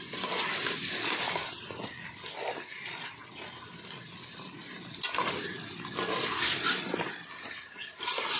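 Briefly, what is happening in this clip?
A metal ladle stirring a thick lotus-stem and meat curry in a metal pot, scraping and knocking against the pot's sides and bottom in irregular clinks and scrapes, a few of them ringing briefly.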